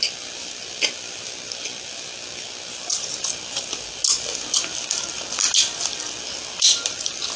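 Wet mouth clicks and smacks of someone chewing soft fried gol pitha. They are sparse at first, then come more often and louder after about three seconds.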